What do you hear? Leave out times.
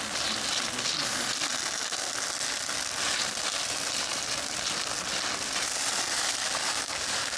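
Pork leg sizzling and crackling over wood embers as it is basted with sauce.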